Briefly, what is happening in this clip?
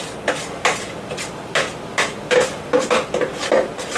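A spoon scraping and knocking against the inside of a plastic mixing bowl as cake batter is scooped out into a pan.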